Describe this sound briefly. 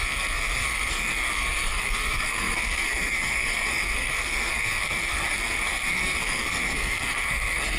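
Steady rush of water along the hull of a 29er skiff sailing at speed, mixed with wind on the camera microphone.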